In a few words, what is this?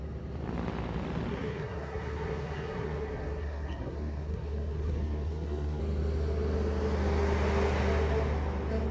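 semi truck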